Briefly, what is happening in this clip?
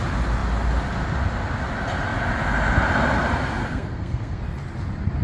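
Street traffic: a steady low rumble of motor vehicles.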